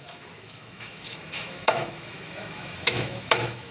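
Long knife scraping scales off a whole silver carp against a wooden cutting board: a few sharp knocks and scrapes, one about halfway through and two close together near the end.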